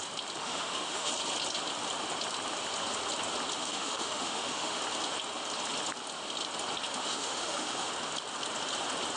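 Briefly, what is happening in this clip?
Rain falling steadily, with drops striking close to the microphone as scattered sharp taps.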